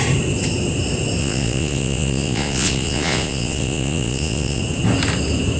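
Crickets chirring steadily. Over them come several light, scattered clicks and taps as parts are handled on the TV's metal chassis while the plastic panel support guide is refitted.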